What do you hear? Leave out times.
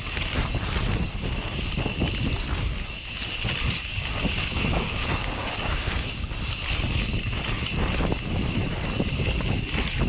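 Mountain bike riding down a dirt trail: tyres and frame rumbling and rattling over the ground, with many small knocks from bumps, under heavy wind noise on the microphone.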